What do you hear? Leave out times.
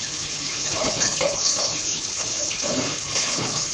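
Sliced onion frying in hot oil in a stainless steel pot, sizzling steadily while it browns, with a steel ladle stirring and scraping against the pot in many short clinks.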